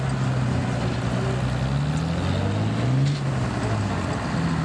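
Engine of a small tracked snow machine running as it drives past, its pitch climbing about two to three seconds in and then easing back down.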